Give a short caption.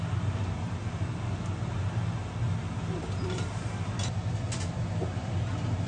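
Metal cooking tools clinking several times against a cast-iron takoyaki pan as batter and toppings go in, over a steady low hum in the shop.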